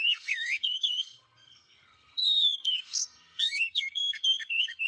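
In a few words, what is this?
magpie-robin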